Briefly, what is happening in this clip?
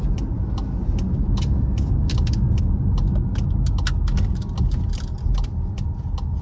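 Car driving, with a steady low engine and road rumble.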